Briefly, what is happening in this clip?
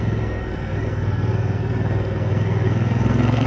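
Honda Africa Twin's parallel-twin engine under way, heard close through an engine-mounted microphone. The revs rise and fall several times as the bike accelerates and slows.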